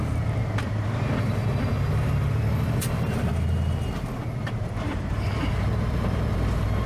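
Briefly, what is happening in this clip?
Semi truck's diesel engine droning low and steady inside the cab while driving, with a couple of sharp clicks.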